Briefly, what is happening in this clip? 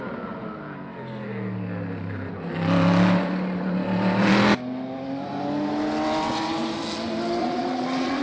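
Race car engines accelerating out of a corner, each note climbing in pitch through the gears, in several passes one after another.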